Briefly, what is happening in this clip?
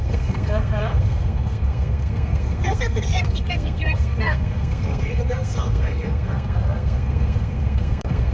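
Agrale-based motorhome driving on a gravel road, heard from inside the cab.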